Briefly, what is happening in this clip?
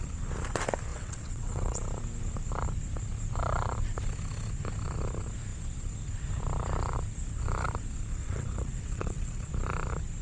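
Orange tabby cat purring close to the microphone: a steady low rumble that runs on unbroken.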